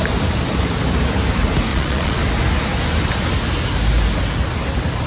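Steady hiss of rain on a wet street, with wind rumbling on the microphone.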